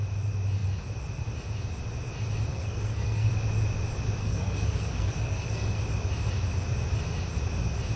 Soundscapes > Nature
NightFallNhood version 2 9 28 2025
A peaceful, calming outdoor small-town soundscape. This was recorded on September 8 2025 at 7:30 at night in a small Midwestern Town. For my equipment, I used a dynamic microphone; the Heil PR40 going into my Sound Devices MixPre 3 version ii. Since it is a dynamic microphone I had my gain cranked to 73 decibels. But, once again the pristine Sound Devices Preamps were up to the task. Towards the end of this recording, some crickets come a little bit closer to the microphone and you can hear them, layered over the surrounding nightscape. These handsome critters begin their singing at 14 minutes and 5 seconds into this Mono recording. Enjoy this slice of Sunday night outside quiet. In this world we live in, I strongly believe quiet, like this, is a necessity.
Crickets, Field-Recording, Nature, Night, Peaceful, Small-Town, Soothing